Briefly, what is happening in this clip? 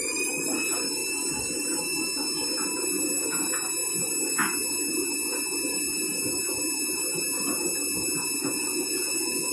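Candy Grando Vita washing machine spinning its empty drum.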